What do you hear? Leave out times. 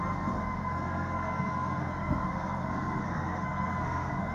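Utility tractor with front loader working at a distance.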